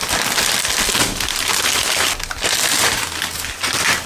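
Thin plastic mailing bag crinkling and rustling as it is torn open by hand, with the loudest crackle about a second in and further crinkles near the end.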